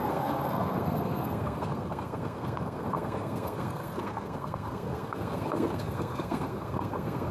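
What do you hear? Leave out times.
E-bike rolling over a rough dirt singletrack: a steady rush of tyre and wind noise.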